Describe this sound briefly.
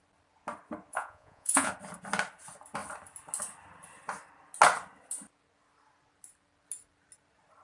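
Hot water poured from a vacuum flask into a drinking glass, among clinks and knocks of the flask, its cap and the glass on a stone counter.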